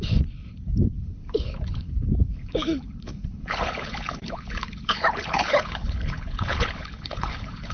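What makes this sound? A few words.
water splashing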